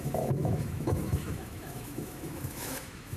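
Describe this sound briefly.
Handling noise of a headset microphone being adjusted on the wearer's ear: irregular rubbing and soft knocks picked up directly by the mic.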